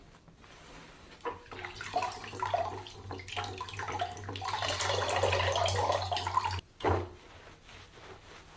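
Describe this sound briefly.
Water running and splashing onto a wet tiled bathroom floor, with a low hum beneath. It builds.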